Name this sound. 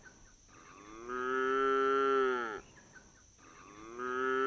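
calf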